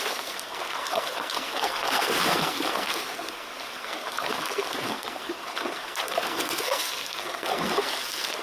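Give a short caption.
Shallow stream running over rocks, with repeated splashing of hands and feet moving through the water.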